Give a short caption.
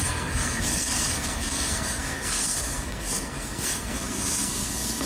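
Wooden church door being opened by hand.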